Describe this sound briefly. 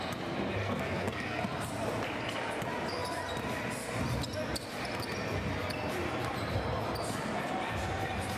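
Basketballs bouncing on a hardwood gym floor, with many short impacts over the chatter of players' voices in a large gymnasium.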